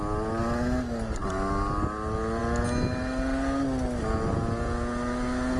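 Derbi X-treme two-stroke dirt bike engine with a Stage6 kit accelerating hard. Its pitch climbs, drops sharply as he shifts up a gear about one and a half seconds in and again about four seconds in, then climbs again.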